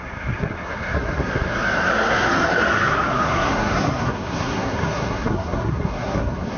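Amtrak passenger train passing at speed right alongside the platform. A loud rush of wheels and air builds over the first couple of seconds as the head end goes by, then settles into a steady rumble as the Amfleet coaches stream past, with wind buffeting the microphone.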